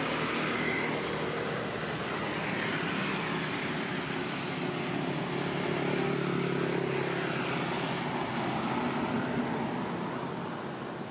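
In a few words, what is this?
road traffic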